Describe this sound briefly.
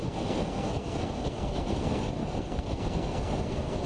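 Honda VFR800X Crossrunner motorcycle riding at a steady cruising pace: a loud, steady rush of wind buffeting the camera microphone over the bike's V4 engine and tyre noise, with no revving or gear changes.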